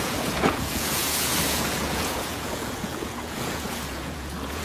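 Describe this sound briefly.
Sea water rushing and splashing past a moving boat, with wind buffeting the microphone, over a steady low engine drone.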